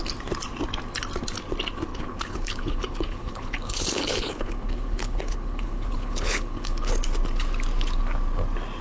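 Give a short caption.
Close-miked eating of marinated shrimp: biting, crunching and chewing.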